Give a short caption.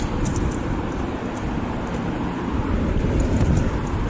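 Steady rumbling background noise, with a few faint ticks and crackles over it.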